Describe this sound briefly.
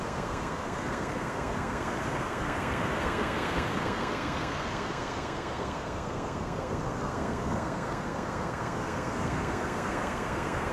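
A car driving, with steady road and wind noise.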